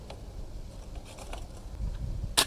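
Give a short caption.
Hard lumps of charcoal and the grill's wire grates clinking and knocking.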